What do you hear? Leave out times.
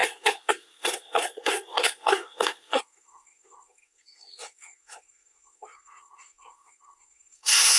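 Digging in soft earth.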